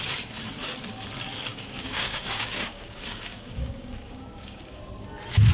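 Thin plastic carrier bag rustling and crinkling as it is pulled out and opened by hand, with a brief loud thump just before the sound cuts off.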